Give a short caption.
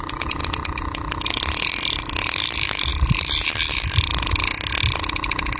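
Spinning reel's drag clicking in fast runs as a hooked fish pulls line off, running from the net.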